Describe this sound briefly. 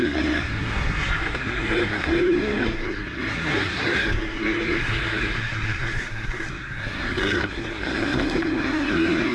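Motocross bike engine heard from on board, revving up and falling back over and over as the rider accelerates, shifts and backs off.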